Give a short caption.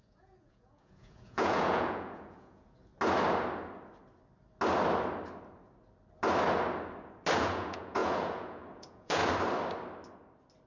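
A long string of 9mm pistol shots from a Glock 19 firing steel-cased ammunition, each one ringing out with a long echo in an indoor range.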